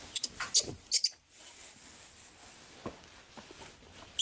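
Baby monkey giving short, high squeaks: several in quick succession in the first second or so, and one more near the end.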